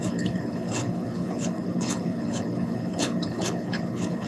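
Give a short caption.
Someone eating by hand: scattered small clicks and chewing sounds over a steady low room hum.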